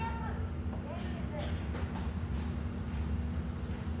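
Indistinct voices talking over a steady low rumble and hum.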